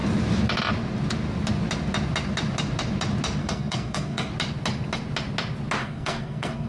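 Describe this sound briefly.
Blacksmith's hand hammer striking red-hot knife steel on an anvil, forge-welding the two steels of the laminated blade. A single blow and a louder clank come first.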